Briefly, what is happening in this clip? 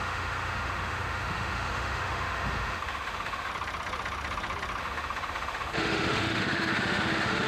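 Tractor engines running under ploughing load, the sound jumping in level and tone at each edit cut.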